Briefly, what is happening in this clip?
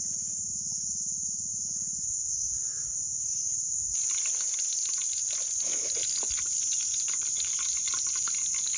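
Steady high-pitched drone of tropical cicadas.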